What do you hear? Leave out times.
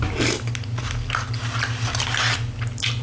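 A person chewing and crunching food close to the microphone, with irregular wet clicks and smacks of the mouth. A steady low hum runs underneath.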